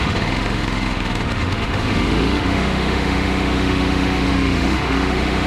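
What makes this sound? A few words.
pressure washer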